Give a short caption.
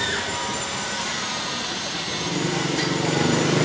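A motor vehicle engine running close by.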